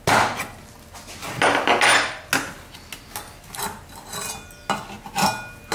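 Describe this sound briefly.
A handheld rotary tool runs at high, steady speed against the steel underside of a 1965 Nylint Bronco toy.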